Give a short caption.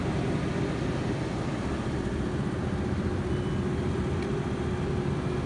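Cummins diesel engine of a 105 kW generator set running steadily at constant speed, a steady hum with no change in pitch.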